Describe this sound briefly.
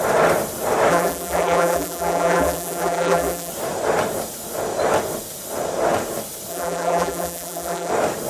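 Model steam locomotive (LBSC 'Speedy' pannier tank) running on compressed air on a rolling road.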